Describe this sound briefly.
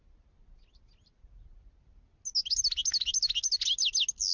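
European goldfinch singing.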